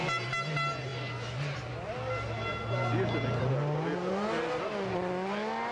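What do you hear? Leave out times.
Skoda Fabia S2000 rally car's four-cylinder engine passing at speed, its revs rising and falling through gear changes.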